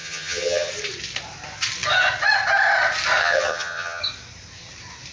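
A rooster crowing once, a call of about two seconds starting about one and a half seconds in and dropping in pitch at the end, with a shorter, fainter call just before it.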